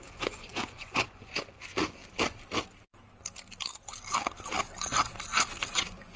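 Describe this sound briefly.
A hand scraping and gathering thick, loose freezer frost, giving a dense, crackling crunch.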